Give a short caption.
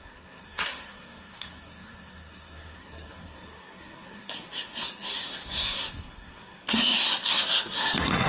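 Cordless drill driving a screw through a pine batten into wooden door boards: a few short bursts of the drill.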